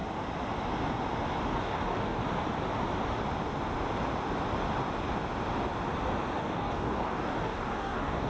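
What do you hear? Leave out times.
Steady roar of a large waterfall, Kinuseo Falls, pouring into its plunge pool: an even, unbroken rush of falling water.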